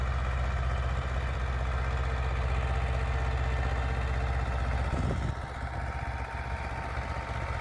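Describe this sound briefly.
Swaraj 724 FE tractor's two-cylinder diesel engine running steadily under load while pulling a cultivator through the soil.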